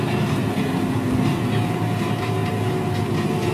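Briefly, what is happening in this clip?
John Deere tractor engine running steadily under load, heard from inside the cab.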